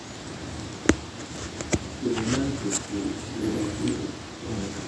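A faint, muffled voice in short wavering phrases, with two sharp clicks about one and two seconds in.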